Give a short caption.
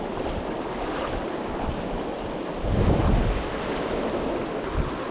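River water rushing steadily.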